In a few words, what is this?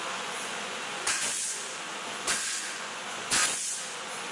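nail gun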